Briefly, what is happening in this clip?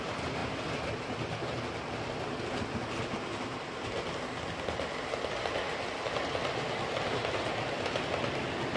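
Model trains running on the layout's track: a steady rumble and whirr of wheels and motors, with scattered clicks.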